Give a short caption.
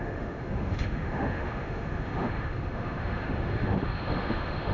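Mitsubishi F-2 fighter's single F110 turbofan on landing approach, with a high jet whine that rises slightly.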